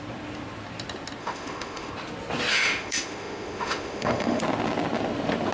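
Butane gas torch being lit with a disposable lighter: several sharp clicks and a short hiss of gas, then the torch flame catches a little over three and a half seconds in and burns with a steady rushing hiss that grows louder.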